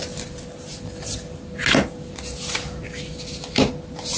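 Tarot cards being turned over and laid down on a table: a few short taps of card on table, the loudest about two seconds in and two more near the end, over a faint steady hum.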